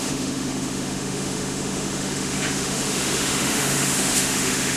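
Bus ABL 9536's cooling fan running with a steady drone of several even hum tones, heard from inside the passenger saloon over a low rumble.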